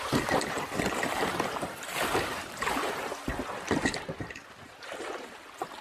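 Shallow river riffle rushing and splashing against the hull of a kayak running down it, with frequent short slaps of water close to the microphone. The rush drops off about four seconds in as the water calms.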